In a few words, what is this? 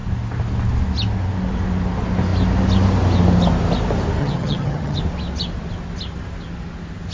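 starling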